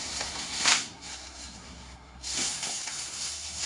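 Clear plastic packaging bag crinkling and rustling as parts are pulled out of it by hand, with a sharper crackle about a second in.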